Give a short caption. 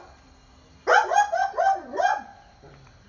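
Dog barking.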